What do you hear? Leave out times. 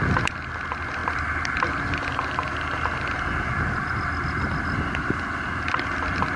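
Small splashes and knocks as a fisherman handles a gill net and weeds in the water at the side of a wooden boat.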